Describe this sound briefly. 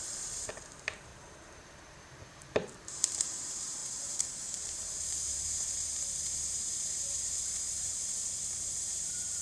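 Kanthal ribbon coil of a genesis-style rebuildable atomizer with an Ekowool wick sizzling as it fires at about 12 W and vaporises e-liquid.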